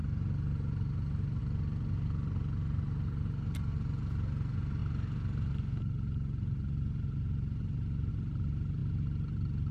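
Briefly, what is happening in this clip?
A small engine running steadily at an even idle, with a regular low pulsing.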